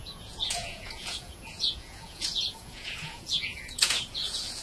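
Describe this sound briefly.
Leaves rustling and swishing in irregular short bursts as a leafy tree branch is pulled down and shaken with a rope.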